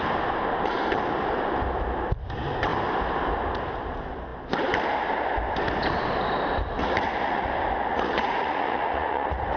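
Squash rally: a squash ball cracking off racquets and the court walls, a sharp hit every second or so, over a constant loud background hiss.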